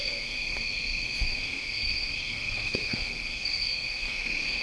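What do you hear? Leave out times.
Evening insect chorus of crickets.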